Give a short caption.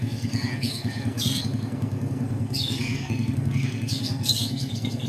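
Parakeets calling with short harsh squawks at intervals.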